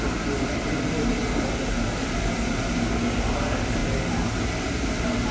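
Steady low rumble and hiss of railway platform ambience beside stationary passenger carriages.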